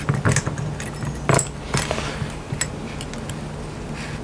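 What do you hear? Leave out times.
Small metal lock parts and a key clicking and clinking as a brass padlock cylinder is handled and taken apart, with irregular light clicks and a few sharper taps, over a faint steady hum.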